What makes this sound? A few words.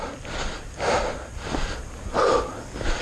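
breathing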